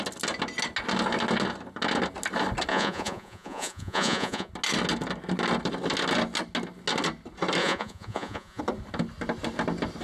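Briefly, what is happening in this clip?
Steel roller chains clinking and rattling against sprockets and the metal drive box as they are threaded on by hand, in irregular bursts with short pauses.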